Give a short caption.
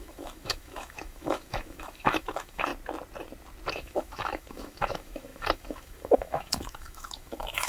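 A person eating hotteok and grilled rice cake close to the microphone.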